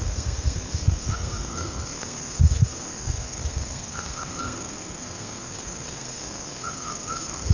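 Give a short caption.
Steady high-pitched drone of forest insects.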